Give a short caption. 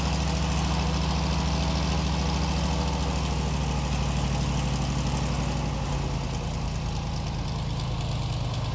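Airboat engine running at idle.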